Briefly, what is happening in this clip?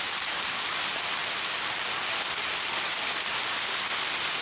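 Water drops from a rain fountain falling onto a pool's surface: a dense, steady splashing patter.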